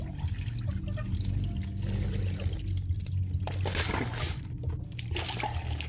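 Water sloshing and trickling in a stainless steel basin full of freshwater mussels as the shellfish are rinsed clean. The splashing swells about halfway through and again near the end.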